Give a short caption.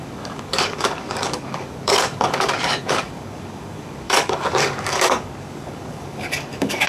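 Thin metal die-cutting dies clicking and clinking against each other and on the work surface as they are sorted and placed by hand.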